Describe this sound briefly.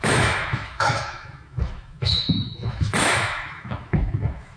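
Table tennis ball clicks, bounces and bat taps between points, irregularly spaced and echoing in a large sports hall.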